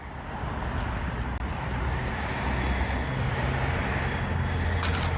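Road traffic: a steady low rumble of car engines and tyres as vehicles pass, heavier in the second half, with one brief click about five seconds in.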